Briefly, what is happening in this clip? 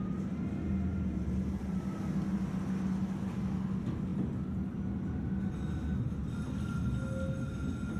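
Tatra T3 tram running, heard from inside the passenger car: a steady low hum of motors and wheels on the rails with faint rising and falling whines.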